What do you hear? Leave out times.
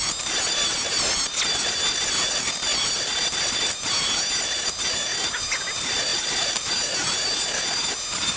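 Dremel rotary tool running at high speed, its bit grinding away the plastic around the centre hole of a DVD.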